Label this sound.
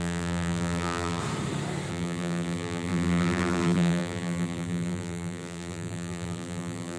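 engine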